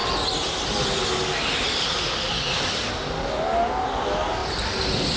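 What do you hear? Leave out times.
Indoor go-karts racing, tyres squealing on the smooth track in two long stretches. Between the squeals there is a rising motor whine.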